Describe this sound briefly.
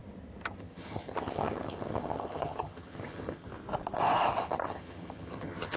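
Handling noise: scattered light clicks and rustling of clothing and seat as a person shifts about in a car's driver's seat.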